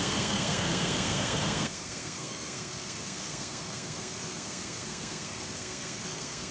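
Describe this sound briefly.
Loud, continuous industrial machinery noise in a grain mill, in several abruptly changing stretches.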